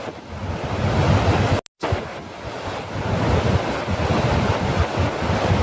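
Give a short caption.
Large waterfall's steady roar of rushing, crashing water.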